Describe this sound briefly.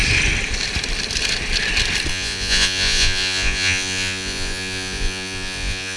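Wind buffeting the microphone and water lapping at a small boat, over a faint steady whine.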